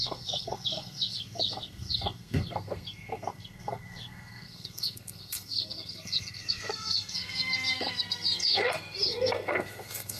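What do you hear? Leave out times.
Domestic hen clucking while her chicks cheep in a continuous stream of short, high, falling peeps.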